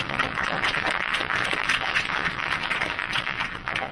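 Audience applauding, many hands clapping at once, swelling after the start and thinning out near the end.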